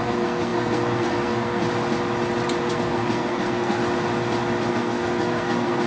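Electric oven running while baking choux pastry: a steady mechanical hum with two steady tones, with a couple of faint ticks near the start and about two and a half seconds in.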